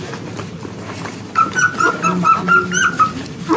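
Nursing puppies whimpering: a quick run of about eight short, high squeaks starting about one and a half seconds in, then one more short whine near the end.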